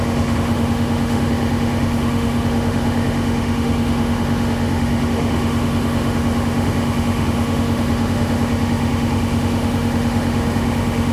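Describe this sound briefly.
Steady hum of the Stirling engine test rig's fuel burner running, several constant tones over a fluttering low rumble, while the engine itself stands still under about 8.6 bar of pressure.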